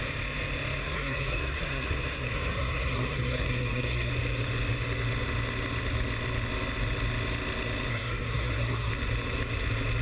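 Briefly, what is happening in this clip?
Motorcycle engine running at road speed, heard from on board the bike, with steady wind rush over the microphone.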